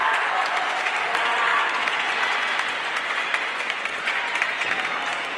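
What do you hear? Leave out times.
Busy sports-hall din at a badminton tournament: many voices and clapping from teams and spectators, with frequent sharp clicks of rackets striking shuttlecocks, echoing in the large hall.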